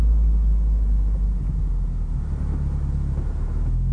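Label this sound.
car engine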